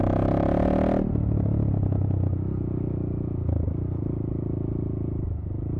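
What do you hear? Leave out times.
Honda MSX/Grom 125's single-cylinder four-stroke engine through an aftermarket TYGA Performance exhaust, ridden on the road.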